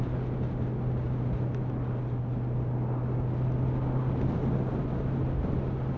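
Motorcycle engine running steadily at cruising speed, a constant hum under wind and road noise.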